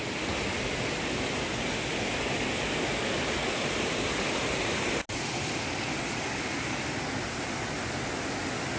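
Steady rush of a waterfall's fast-running stream, an even roar of water, briefly cut to silence for an instant about halfway through.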